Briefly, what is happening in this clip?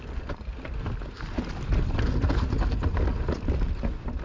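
Mountain bike riding down a dirt trail, heard from a camera on the rider or bike: a constant deep rumble of wind and rolling tyres with frequent clattering knocks as the bike rattles over bumps.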